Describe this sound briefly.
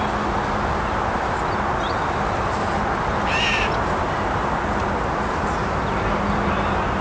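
Outdoor background: a steady low rush.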